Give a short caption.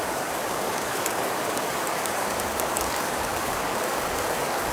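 Steady hiss of wet snow falling on a street, with a few faint ticks.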